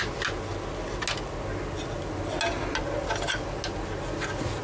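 A run of about eight sharp, irregular clicks and light taps of small hard objects being handled, the loudest about two and a half seconds in.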